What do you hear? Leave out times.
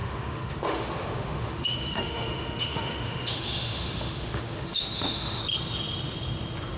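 Tennis being played on an indoor hard court: a series of sharp knocks from the ball being struck and bouncing.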